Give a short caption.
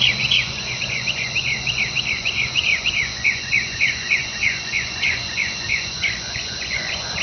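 Birds chirping and calling in short notes over a steady high drone of crickets and other insects.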